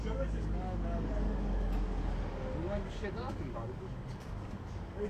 berlin, kottbusser damm: imbiss - the city, the country & me: fried chicken takeaway
people talking at fried chicken takeaway
the city, the country & me: may 9, 2008